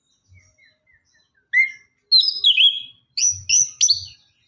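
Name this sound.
thrush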